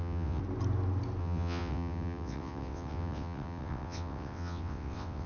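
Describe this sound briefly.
A person chewing and biting into spicy raw beef koi and fresh side vegetables, close to the microphone.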